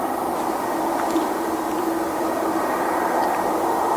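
Boeing 787-8's GEnx jet engines running at low power as the airliner turns onto the runway to line up for take-off: a steady hum with one held note.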